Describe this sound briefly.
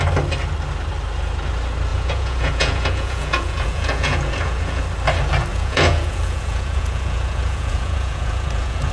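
Massey Ferguson 50E backhoe's Perkins diesel engine running steadily.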